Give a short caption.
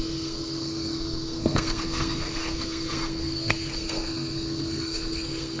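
A steady low hum from a small electric motor.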